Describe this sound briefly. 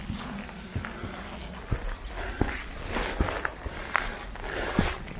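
A hiker's footsteps walking up a grassy, stony slope: soft, irregular steps, with a low rumble underneath.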